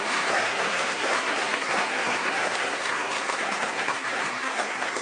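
A large audience applauding, a steady patter of many hands clapping that tapers slightly near the end.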